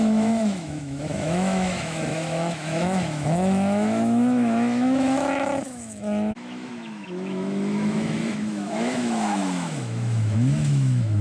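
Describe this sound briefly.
Racing car engines revving hard through a cone slalom, their pitch climbing and dropping over and over with each run-up, gear change and lift.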